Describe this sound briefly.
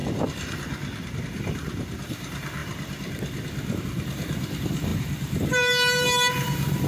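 WDM-3A diesel-electric locomotive, with its ALCO 16-cylinder engine, approaching at speed.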